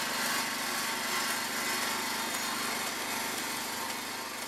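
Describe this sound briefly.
Small engine of an Iseki riding rice transplanter running steadily as it plants seedlings.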